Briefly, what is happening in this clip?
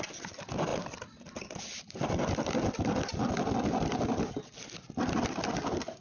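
Hand saw cutting through a thin plywood sheet.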